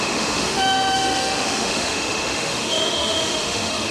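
Hanshin Railway electric train running into the platform, a steady rush of rail noise. Two held high tones sound over it, one about a second in and another about three seconds in.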